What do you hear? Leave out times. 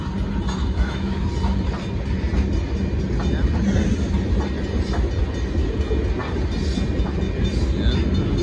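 Loaded sand freight cars rolling past steadily: a continuous rumble of wheels on the rails with clickety-clack over the rail joints.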